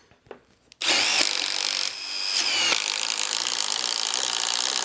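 Milwaukee M18 impact driver boring a half-inch twist bit into a knotty wooden board, starting about a second in. It runs hard and steady, its motor whine dipping briefly under load a couple of times.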